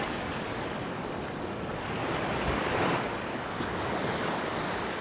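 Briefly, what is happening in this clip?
Small waves breaking along a beach.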